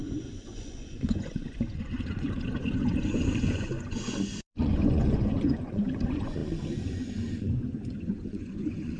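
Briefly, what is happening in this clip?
Underwater sound of scuba diving.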